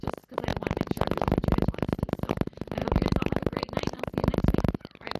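A woman talking, with only short pauses.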